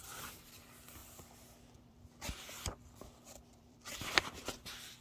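Handling noise from the phone filming the book being moved: soft rustling and several light knocks, the sharpest about four seconds in.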